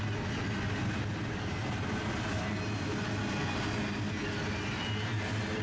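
Double-stack intermodal container train passing at close range: steady, loud noise of steel wheels on the rails as the loaded well cars roll by.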